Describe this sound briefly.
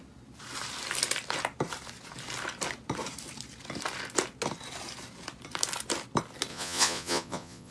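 Hands pressing and stretching slime, full of crackling air-bubble pops and sticky tearing sounds in loud clusters.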